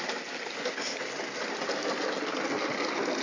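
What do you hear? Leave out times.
Steady rain falling into puddles and onto wet ground.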